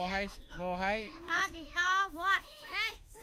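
Young children's voices speaking aloud in quick, short, high-pitched syllables.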